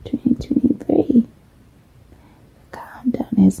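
A woman's voice speaking softly, close to the microphone, in two short phrases with a pause of about a second and a half between them.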